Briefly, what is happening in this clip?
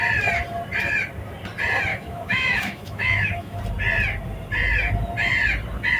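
Indian ringneck parakeet calling.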